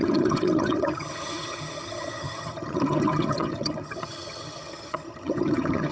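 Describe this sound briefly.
Scuba diver breathing through a regulator underwater: a hissing inhale.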